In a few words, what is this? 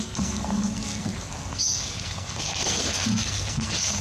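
leaf rustling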